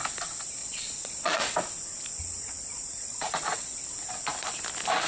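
Steady high-pitched insect drone, with a few short rustles and knocks breaking in: the loudest pair about a second in, smaller ones later.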